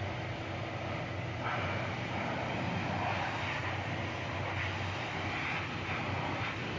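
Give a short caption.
Pressure washer spraying a jet of water against a tractor's dual tires: a steady loud hiss with a low mechanical hum.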